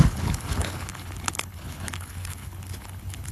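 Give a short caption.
Wood campfire crackling and popping.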